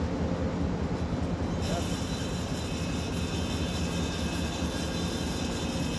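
Loud, steady machinery noise on board a ship. About two seconds in, a high-pitched metallic squeal starts and holds steady.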